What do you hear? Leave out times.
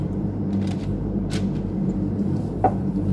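Gloved hands rolling soft cookie dough into balls and setting them on a parchment-lined baking tray: faint rustles and soft squishes over a steady low hum.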